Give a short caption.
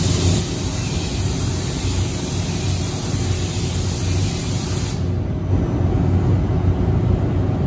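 Steady machine noise from a robot-tended CNC lathe cell, cut through by compressed air hissing.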